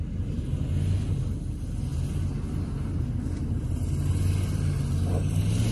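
The 6.5-litre diesel V8 of a 1998 Chevy Silverado dually pickup running under throttle as the truck slides sideways on snow. It is a low, steady drone that gets a little louder in the second half.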